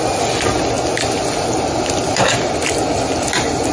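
Shrimp in a butter and white-wine sauce simmering in a skillet, a low steady sound, with a few sharp clicks and knocks of a utensil against the pan, the loudest a short double knock about two and a half seconds in.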